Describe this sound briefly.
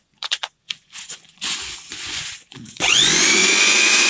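Miyako BL-152PF AP 300-watt blender motor base running with no jar fitted.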